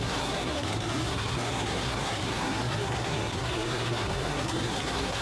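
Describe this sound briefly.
Hughes OH-6 Cayuse helicopter running close by: loud, steady turbine whine over the beat of its rotor.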